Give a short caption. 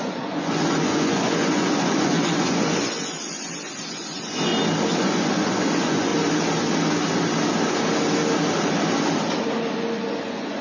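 Boiler-fed steam iron hissing as it releases steam onto cloth.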